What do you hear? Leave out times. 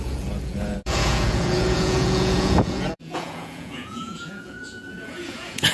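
Vehicle engine running with a steady low hum, split by abrupt cuts.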